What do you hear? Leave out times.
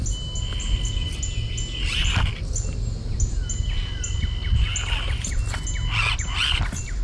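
Birds chirping and calling in woodland over a steady low rumble, with scattered short clicks and taps.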